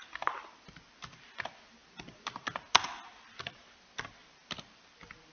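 Typing on a computer keyboard: irregular keystrokes in quick runs with short pauses, one louder strike about two and a half seconds in.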